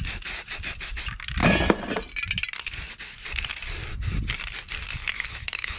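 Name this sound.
spray can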